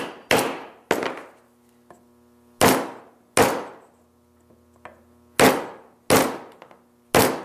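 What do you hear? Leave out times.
A hammer striking a wooden drive block to seat tape-wrapped magneto coils over the pole pieces of a Ford Model T magneto field coil ring: about a dozen sharp blows, singly and in quick pairs and threes, each with a short ringing decay.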